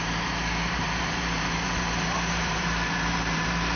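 Farm tractor's diesel engine running steadily as it pulls a seed drill across a field.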